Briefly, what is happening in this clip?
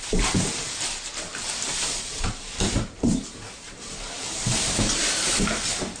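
Packaging and parts being handled during an unboxing: cardboard and wrapping rustling, with scattered knocks and thumps.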